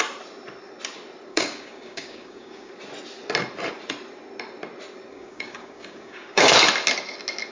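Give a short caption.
Small metal carburetor parts and hand tools clicking and clinking irregularly on a workbench as the carb is reassembled.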